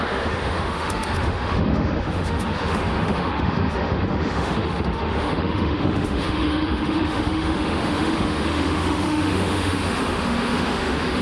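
Steady traffic and road noise from motor vehicles, with a faint engine hum near the middle.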